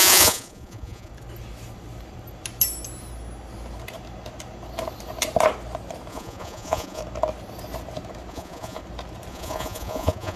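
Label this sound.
power drill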